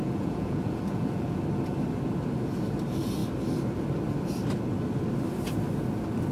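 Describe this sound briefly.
Steady hum and rush inside the cabin of a standing E2-series Nagano Shinkansen train, its ventilation and onboard equipment running while it waits at the platform.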